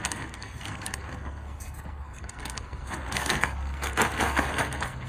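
Plastic bag of potting soil rustling and crinkling as soil is scooped out by hand and tipped into a planter, with scattered crackles that grow busier a few seconds in.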